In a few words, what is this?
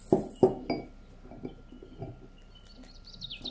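egg cracking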